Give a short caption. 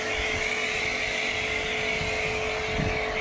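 Pressure washer running steadily while a snow foam lance sprays thick foam onto a van: a continuous motor hum under a loud hiss of spray.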